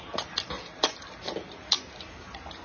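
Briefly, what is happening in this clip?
Close-miked eating sounds: slurping and chewing spicy noodle soup, with short sharp clicks of wooden chopsticks against the clay pot scattered throughout.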